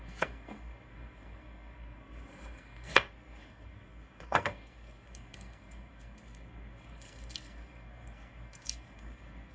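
Mikihisa double-bevel folding knife slicing a jalapeño pepper on a cutting board, with a few sharp knocks of blade and knife on the board, the loudest about three seconds in and a quick double knock a second later. Fainter ticks and rubbing follow as the pepper pieces are handled.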